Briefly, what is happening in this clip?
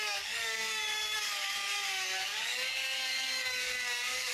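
Handheld Dremel-type rotary tool running steadily at high speed with a small cloth buffing wheel pressed against a painted motorcycle wheel, its whine wavering up and down in pitch as the load on the bit changes.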